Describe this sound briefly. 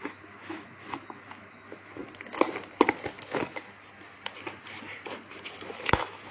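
A cardboard parcel being handled and pulled open by hand: scattered scrapes, rustles and taps of cardboard and plastic wrapping.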